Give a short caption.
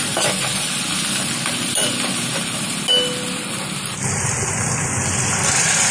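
Onion-tomato masala frying in a metal kadhai, a steady sizzle broken by a spatula clinking and scraping against the pan.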